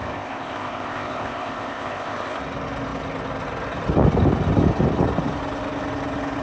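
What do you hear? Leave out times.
Scania P 400 truck's diesel engine idling steadily.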